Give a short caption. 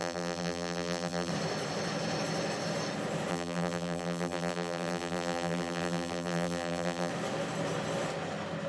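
Clausing 6930 metal lathe running on its variable-frequency drive, turning a heat-treated steel pin, with a little vibration noise that the owner judges not too bad.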